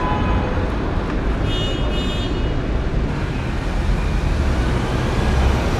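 City street traffic noise: a steady rumble of passing cars, with a brief high-pitched squeal about one and a half seconds in.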